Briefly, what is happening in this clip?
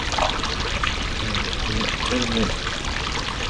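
Spring water trickling and pouring steadily over small rock ledges into a shallow pool.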